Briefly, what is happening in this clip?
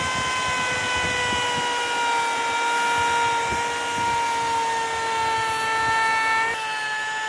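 A few light clicks of a chisel on wood.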